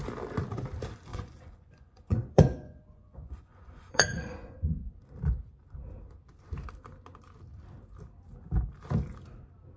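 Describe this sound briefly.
Plastic packaging on a pack of raw chicken thighs being torn and crinkled open, with two sharp knocks and a few softer thuds.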